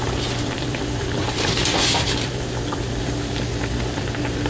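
Pot of water with baking soda at a rolling boil, bubbling steadily under a low hum, with a short rustling noise about two seconds in.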